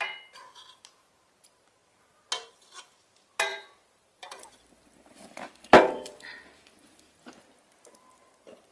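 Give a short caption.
A metal spoon scraping and clinking against a steel cooking pan of chicken pieces in a few separate strokes.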